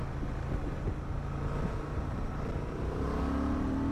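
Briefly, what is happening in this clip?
Honda Transalp's 755 cc parallel-twin engine running under way.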